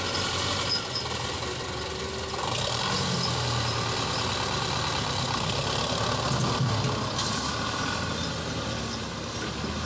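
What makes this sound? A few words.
tractor engine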